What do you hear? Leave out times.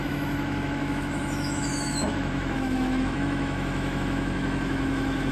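JCB 3CX backhoe loader's four-cylinder diesel engine running steadily while the backhoe hydraulics are worked, its note dipping and rising slightly as the dig arm moves.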